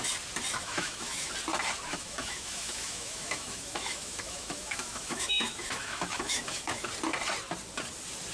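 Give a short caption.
Egg fried rice sizzling on a flat iron griddle while metal spatulas scrape and clack against the plate in quick, irregular strokes.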